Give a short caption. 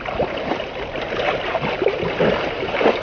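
River water churning and splashing around a stuck sport quad as its wheels spin in the water and throw up spray.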